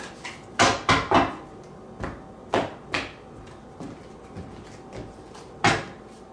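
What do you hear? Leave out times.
Tarot cards being drawn from a deck and laid out on a table: light flicks and clicks of card on card.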